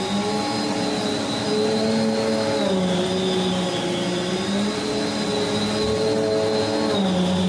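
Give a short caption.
Prolux X8 Elite backpack vacuum with its EBK360 power nozzle running over carpet.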